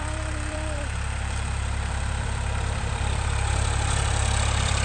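Sonalika 42 HP tractor's diesel engine running steadily under load while it pulls a nine-tine cultivator through the soil. It grows louder from about three and a half seconds in as the tractor comes closer.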